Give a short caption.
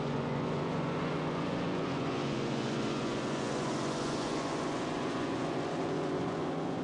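Racing drag boat's engine running loud and steady at high revs.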